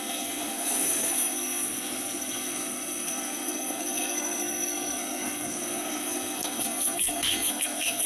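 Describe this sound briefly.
A steady mechanical hum with a thin high whine running under it.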